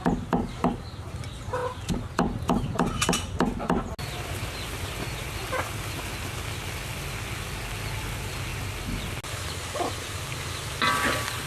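A knife chops dried red chillies on a stone slab in quick, even strikes of about three a second. The chopping gives way suddenly to the steady sizzling bubble of a coconut-milk chilli sauce in a wok. Near the end, a metal spatula scrapes and rings against the wok in a few strokes as shrimp are stirred.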